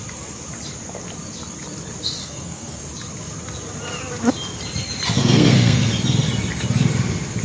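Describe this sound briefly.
Rural outdoor ambience: a steady high-pitched insect drone.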